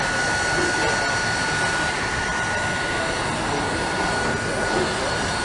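Hand-held hot-air gun running steadily, heating the edge of a car interior trim panel: an even fan hiss with a steady high whine.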